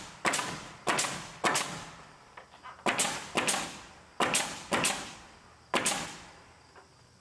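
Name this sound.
nail gun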